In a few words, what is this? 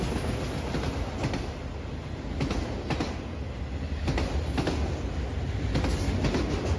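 freight train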